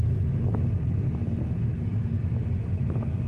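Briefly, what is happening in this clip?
Steady low rumble of a car driving on a gravel road, heard from inside the cabin, with a few faint ticks.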